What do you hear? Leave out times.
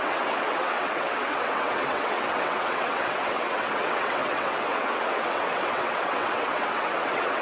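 Steady rushing of flowing stream water over shallows, an even hiss with no break.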